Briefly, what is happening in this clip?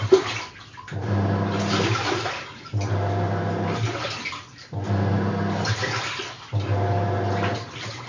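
Toshiba Star Crystal Drum 5 kg washing machine in its wash cycle.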